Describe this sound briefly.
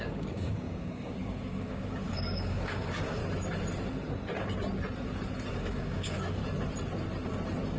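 Caterpillar 312D hydraulic excavator's diesel engine running steadily as the machine travels and swings on its steel crawler tracks.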